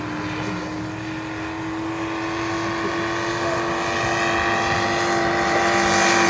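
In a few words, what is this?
RC airplane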